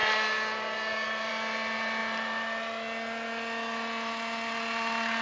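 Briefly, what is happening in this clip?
Petrol-engined radio-controlled scale Robinson R22 helicopter in flight: a steady, high engine buzz with its rotor noise, swelling and fading as the model moves about and climbs away.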